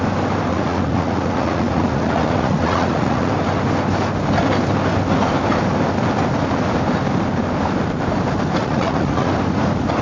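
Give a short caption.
A Harley-Davidson V-twin cruising steadily at highway speed, heard as a low, even drone under constant wind rush and road noise at a handlebar-mounted camera.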